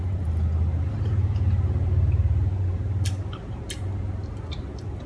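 Eating sounds: chewing mouthfuls of rice and greens, with a few sharp clicks of chopsticks against a porcelain bowl, two clear ones past the middle, over a steady low rumble.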